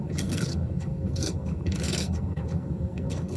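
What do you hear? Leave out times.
Metal palette knife scraping and spreading thick acrylic paint across a canvas panel in a series of short, irregular strokes, over a steady low hum.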